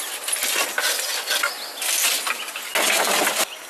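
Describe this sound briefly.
Dry straw and sticks rustling and crackling as they are pushed into a wood fire burning in a clay chulha, with sharp crackles and snaps throughout.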